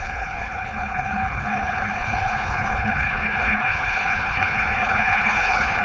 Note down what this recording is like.
The UBahn tracks here are elevated above the road. These are the vibrations in one of the massive metal supports recorded with a contact mic. Between trains not much is audible in the structure - just very minimal traffic - so I've edited to shorten the gaps. The sound is somewhat different depending on train direction. In this recording it is eastbound followed by westbound, repeated twice.